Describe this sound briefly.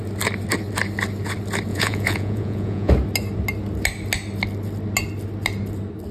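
Large kitchen knife chopping raw beef fillet on a wooden cutting board.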